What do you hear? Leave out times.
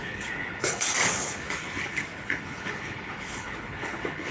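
A cardboard box being cut open with scissors and its flaps pulled apart: scattered snips, crackles and rustles of cardboard.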